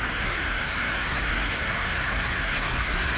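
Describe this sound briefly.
Large waterfall pouring into a plunge pool close by: a steady rushing roar of falling and churning white water.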